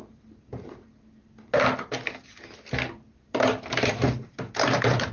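A grey cockatiel rapping its beak against a hard plastic container lid: three bursts of quick, sharp knocks, about one and a half, three and a half and four and a half seconds in.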